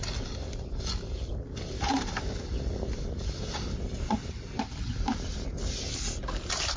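Mason's trowel scraping and spreading cement mortar along the top of a concrete-block wall, with four or five sharp taps of the trowel among the scrapes.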